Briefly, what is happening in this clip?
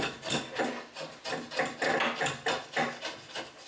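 Wooden rabbet plane shaving yellow pine in quick, repeated strokes while cutting a tenon cheek.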